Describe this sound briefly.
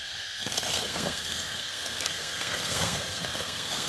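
Steady chorus of insects with a continuous high, even trill.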